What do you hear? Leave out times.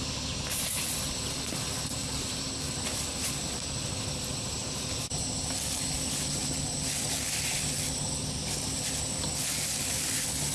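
Insects shrilling high and steady.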